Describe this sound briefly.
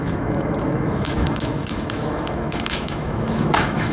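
Axe blows into a fallen tree trunk being split, four sharp chops spread out.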